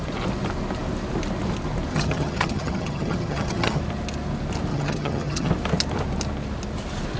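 Four-wheel-drive vehicle's engine running steadily at low speed on a rough dirt trail, heard from inside the cab, with scattered sharp clicks and knocks now and then.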